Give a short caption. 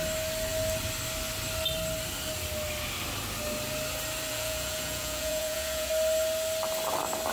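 Vacuum cleaner running with a steady high whine, drawing water out of a rain-soaked car floor.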